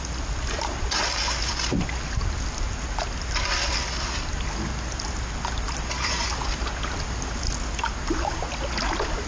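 Canoe paddle strokes: four swishes of water, about two and a half seconds apart, as the canoe glides along a calm river. A few light clicks come between them, over a steady low rumble.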